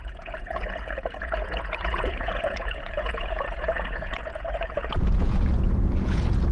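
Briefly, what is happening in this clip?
Water trickling and gurgling as heard by an underwater camera, muffled and busy.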